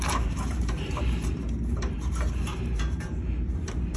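Light clicks and taps of hands handling the phone and fixture, scattered throughout, over a steady low hum. A sharper click comes right at the start and another near the end.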